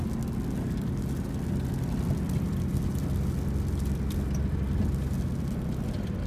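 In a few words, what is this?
wind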